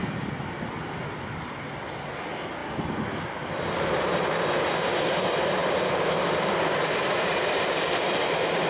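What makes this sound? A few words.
jet engine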